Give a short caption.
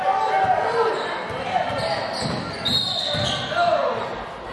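Basketball being dribbled on a hardwood gym floor during live play, with voices calling out in the echoing gym.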